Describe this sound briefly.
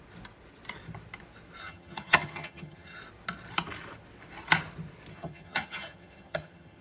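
Metal spatula scraping and tapping against a glass baking dish while a square of cornbread is worked loose: a string of short clicks and brief scrapes.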